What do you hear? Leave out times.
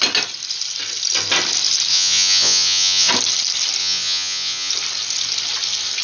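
Flour-coated chicken pieces frying in hot oil in a pot, a steady high sizzle. A few short knocks and clatters break in.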